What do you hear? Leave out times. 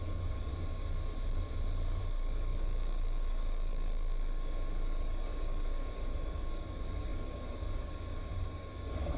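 Cockpit sound of an Avro RJ100's four Honeywell LF507 turbofans on the takeoff roll: a loud, steady engine whine over a deep rumble from the runway.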